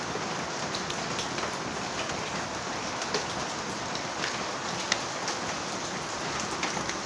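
Steady rain falling, with individual drops landing close by at irregular moments.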